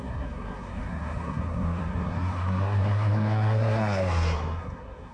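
A motor vehicle driving past close by, its low engine hum building for a few seconds and then dropping away sharply about five seconds in, with street chatter around it.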